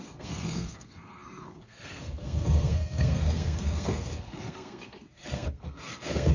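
Flexible plastic spatula scraping dampened popcorn ceiling texture off drywall in uneven strokes, the wet texture shearing off in flakes, over a low rumble.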